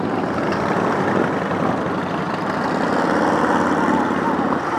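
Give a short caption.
A line of motorcycles riding past one after another, the engine noise swelling and fading as each bike goes by, with a group of cruisers among them.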